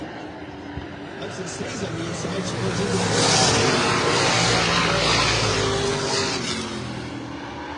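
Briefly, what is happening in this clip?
A pack of Limited Late Model stock cars racing around a short oval, their V8 engines running hard with rising and falling pitch as cars go through the turns.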